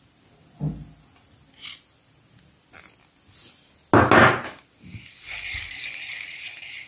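Shimano Nasci spinning reel being handled on a table. There is a soft knock about a second in and a loud clack around four seconds in as the handle is fitted. From about five and a half seconds the handle is cranked and the rotor spins with a steady light whirr from the freshly cleaned reel's gears.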